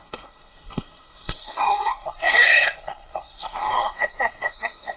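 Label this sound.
chicken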